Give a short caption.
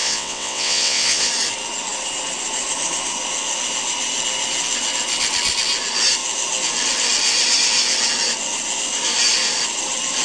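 Foredom flexible-shaft rotary tool running steadily, its small wheel grinding and polishing the chip-breaker groove in a high-speed steel lathe tool bit.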